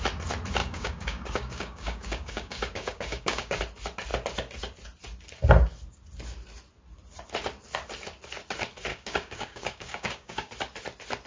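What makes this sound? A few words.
playing cards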